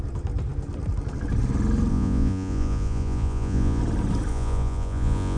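Motorcycle engine running under way, its pitch rising and falling twice as the throttle opens and closes.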